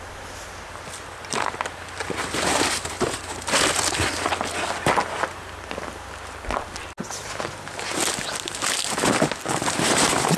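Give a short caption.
Footsteps on a compost heap of chopped garden cuttings, with flattened cardboard rustling and scraping as it is laid down in sheets: a run of irregular crackling and crunching noises.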